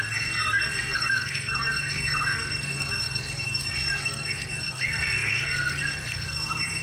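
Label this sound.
birds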